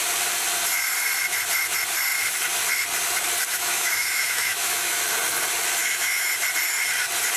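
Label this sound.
hammer, belt sander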